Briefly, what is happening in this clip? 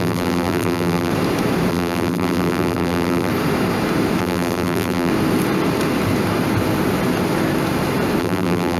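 Steady cabin rumble inside a Boeing 737-500 beside the wing, its CFM56-3 turbofans running at low power as the airliner rolls along the ground.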